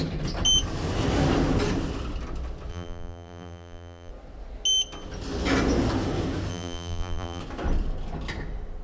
Tuwima, Łódź, Polska - passenger lift @ Tuwima 40
passenger lif @ Tuwima 40